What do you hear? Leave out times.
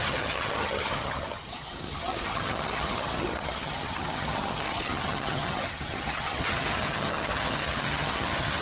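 Sea waves breaking and washing up the beach.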